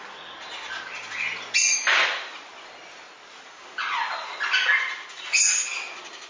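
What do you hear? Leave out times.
Birds calling.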